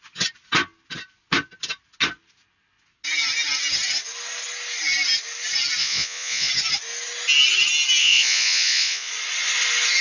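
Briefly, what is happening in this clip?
Hand-held angle grinder working along a strip clamped in a bench vise, its motor pitch wavering and dipping under load over a harsh grinding hiss.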